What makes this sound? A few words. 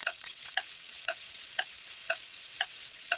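clock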